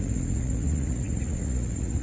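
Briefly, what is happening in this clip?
Outdoor ambience with a steady high insect-like drone over a low rumble.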